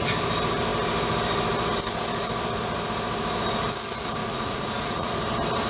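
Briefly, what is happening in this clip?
Arc welding on a car's exhaust pipe, welding the tail-pipe tips in place: the arc crackles and hisses in bursts that start and stop, over a steady hum.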